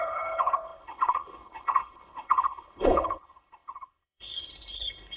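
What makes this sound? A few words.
bird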